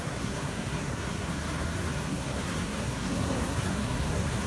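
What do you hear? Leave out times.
Heavy ocean surf breaking on a sand beach: a continuous rushing of large waves and white water.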